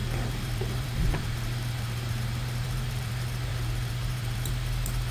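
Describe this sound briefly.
Steady low electrical hum over background hiss.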